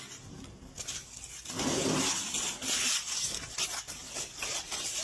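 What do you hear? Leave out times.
Leaves and branches rustling with small cracks of twigs as an Asian elephant pushes its head and trunk through dense overhanging foliage, in irregular bursts.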